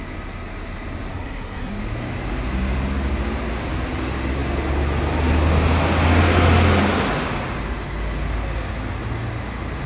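A road vehicle drives past close by. Its low engine rumble and tyre noise build up, are loudest about five and a half to six and a half seconds in, then fade away over a steady traffic background.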